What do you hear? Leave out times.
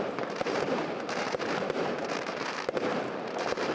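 Fireworks display with a pyrotechnic waterfall burning and small aerial effects bursting: a dense, steady crackle of many small bangs, with no single big shell burst standing out.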